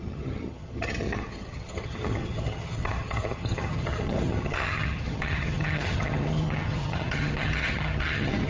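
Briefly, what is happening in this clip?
Screws being driven into a pine-wood learning tower's frame.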